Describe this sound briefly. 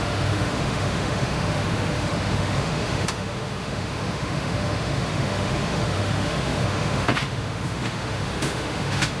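Steady, loud kitchen noise: a low mechanical hum with hiss, broken now and then by sharp clinks of a metal ladle against the pan and plate.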